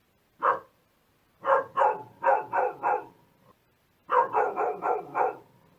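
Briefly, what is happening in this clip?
A dog barking in quick runs of several barks each.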